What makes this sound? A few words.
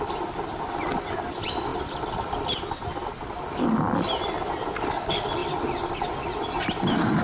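insects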